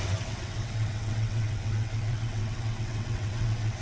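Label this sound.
car engine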